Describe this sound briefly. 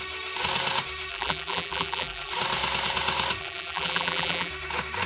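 Nerf Rapidstrike's brushed flywheel motors spin with a steady whine while the motorized pusher cycles, clicking rapidly.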